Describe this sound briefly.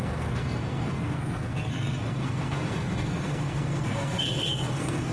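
Loud, steady street traffic rumble with four short vehicle horn toots.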